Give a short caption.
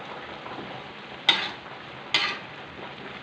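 A metal spatula scraping and clanging against a metal wok as a stir-fry of green beans, tempeh and cuttlefish sizzles steadily. Several sharp ringing clangs.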